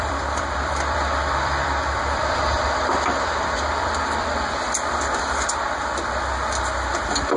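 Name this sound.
hand tools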